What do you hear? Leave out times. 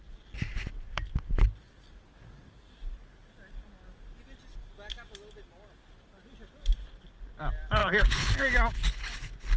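Boots scuffing and scraping on loose dirt and stones as a heavy BMW GS adventure motorcycle is pushed backward down a trail by hand.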